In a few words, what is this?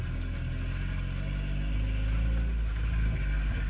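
car engine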